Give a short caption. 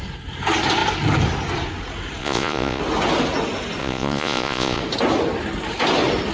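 A run of knocks and clatters over a low rumble.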